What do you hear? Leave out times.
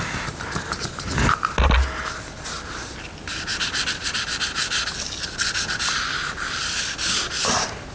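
Folded 240-grit sandpaper rubbed by hand along the grout joints between floor tiles, scouring flush grout back down so the joints sit slightly recessed.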